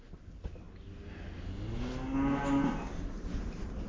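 A single long moo from cattle, swelling to its loudest about two seconds in and fading away before the end.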